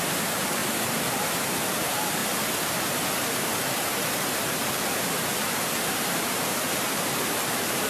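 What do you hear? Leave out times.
Floodwater rushing out past the concrete piers of a reservoir's spillway gates, a loud, steady churning rush of white water.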